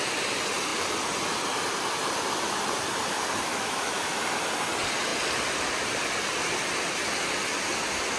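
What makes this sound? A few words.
river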